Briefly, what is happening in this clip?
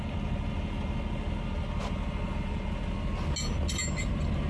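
Fire truck diesel engine running steadily at idle, a low rumble with a steady hum.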